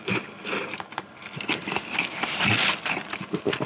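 A person slurping and chewing a mouthful of instant noodles, with light irregular clicks and scrapes of a metal fork in a paper cup.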